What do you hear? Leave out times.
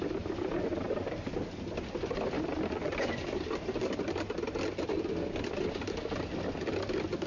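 1943 Davenport-built steam locomotive heard from its cab while under way.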